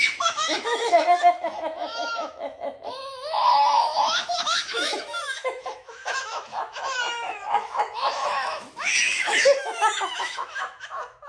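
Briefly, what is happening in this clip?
Baby belly-laughing hard, in long runs of high-pitched laughter and giggles with short breaks between them.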